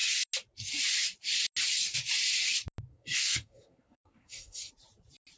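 A hand brushing across the craft surface in about five quick sweeps, wiping away stray strings of dried glue, followed by a few fainter strokes near the end.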